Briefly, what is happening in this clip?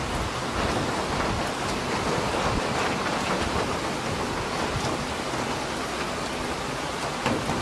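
Steady rain falling on wet paving, with scattered faint drop ticks.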